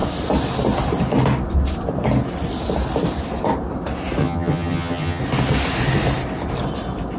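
Pencil drawing long diagonal strokes on sketchbook paper: a soft scratching, with a few short knocks scattered through.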